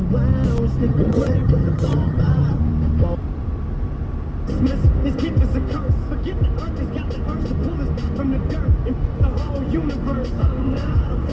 neoscenes: radio scan on the road
AZ, USA, 26 December